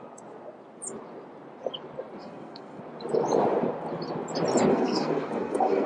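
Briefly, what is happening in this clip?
Outdoor city street ambience.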